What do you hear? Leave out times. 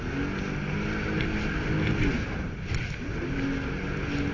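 Jet ski engine running under way, its pitch rising and falling as the throttle changes, over a steady rush of water and wind.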